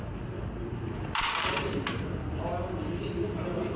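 Carrom break shot: the striker hits the centre stack of carrom men about one and a half seconds in with a sharp crack, followed by about half a second of clatter as the pieces scatter across the board.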